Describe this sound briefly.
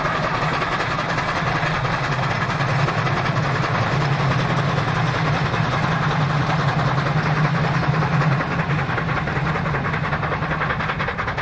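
ČSD class 464.2 4-8-4T steam locomotive 464.202 working a passenger train.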